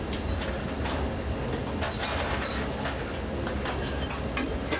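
Busy restaurant kitchen noise: a steady low rumble with frequent clattering and knocks.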